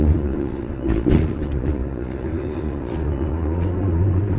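Car engine and road noise heard from inside the cabin, a steady low rumble with a couple of soft knocks about a second in; a low engine hum grows a little stronger near the end.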